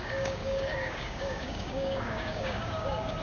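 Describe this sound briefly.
A dove cooing, short low coos repeated over and over, with other small birds chirping.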